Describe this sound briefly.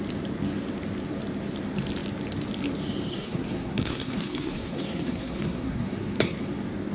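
Chopsticks stirring saucy instant dan dan noodles in a bowl: faint, irregular wet clicks and sticky slurping noises as the sauce is mixed through, over a low steady hum.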